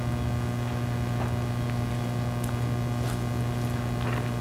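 Steady low electrical mains hum, with a few faint ticks over it.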